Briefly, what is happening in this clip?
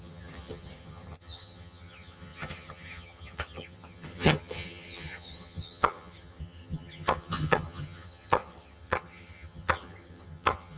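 Knife cutting tomatoes against a wooden chopping board.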